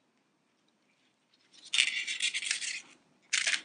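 About a second and a half of near silence, then roughly a second of scratchy rustling from thin metal craft wire being pulled and handled, and a brief second scrape near the end.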